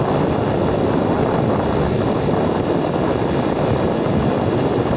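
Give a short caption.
Steady, loud wind rush on the microphone from riding on a motorcycle at road speed, with the motorcycle's engine running underneath.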